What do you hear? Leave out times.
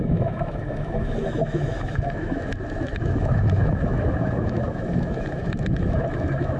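Underwater sound picked up by an action camera in its waterproof housing: a steady, muffled rush with gurgling, and a few sharp clicks.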